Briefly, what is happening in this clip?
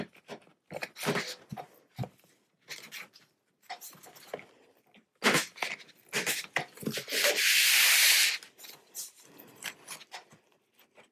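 Thin plastic pry card scraping along the seam of a laptop's plastic bottom cover.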